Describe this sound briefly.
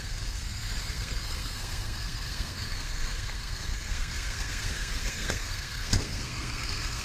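Electric motor and gear whine of an Axial Capra RC rock crawler, rising and falling in pitch as the throttle changes, with its tyres rolling over dirt and gravel over a steady low rumble.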